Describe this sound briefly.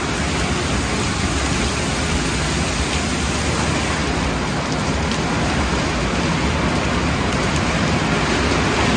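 MacNeil tunnel car wash in operation: spinning foam wraparound brushes slapping wet car panels amid water spray, a steady rushing hiss.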